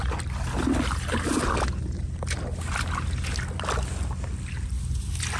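Irregular sloshing and splashing in shallow muddy water, with one sharp, louder splash just under one and a half seconds in.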